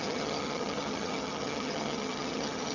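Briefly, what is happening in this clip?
Aquarium air pump and water-current pump running, a steady hum with an even hiss of moving, aerated water.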